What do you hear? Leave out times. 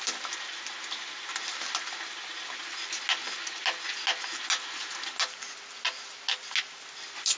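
Screwdriver, screws and small metal parts clicking and clinking against an outboard motor's carburetor as it is taken apart by hand.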